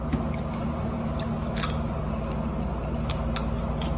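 Someone eating: a handful of sharp, separate clicks and mouth sounds over a steady low hum.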